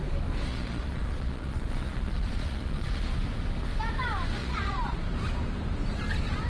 德安公園, Taipei City - in the Park
Children's play area, Birds sound, traffic sound, Swing, .
Taipei City, Taiwan, 25 June 2015